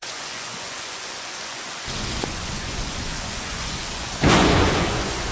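Stormy weather: a steady hiss of rain, joined about one and a half seconds in by a deeper rumble, and a loud crash of thunder about four seconds in that slowly fades.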